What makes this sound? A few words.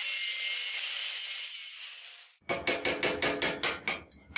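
angle grinder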